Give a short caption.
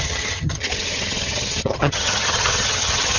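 Folded 180-grit sandpaper rubbed by hand along the crack in a Ford Explorer 4.0 SOHC valve cover: a steady scratchy rasp, roughening the surface so the epoxy will have something to stick to. A few soft knocks come as the cover is handled on the bench.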